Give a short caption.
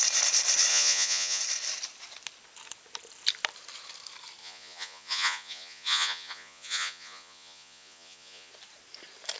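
Popped popcorn poured out of a pot into a metal bowl.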